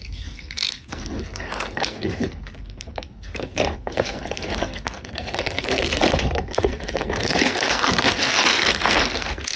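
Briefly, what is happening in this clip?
Black plastic mailer bag being crinkled and torn open by hand.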